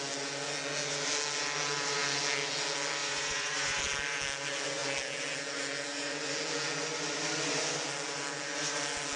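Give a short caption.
Engines of several 270-class micro sprint cars running steadily together as the cars lap the track, a constant drone of overlapping engine notes with no clear rise or fall.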